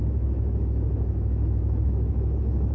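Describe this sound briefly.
An off-road vehicle driving on a rough trail.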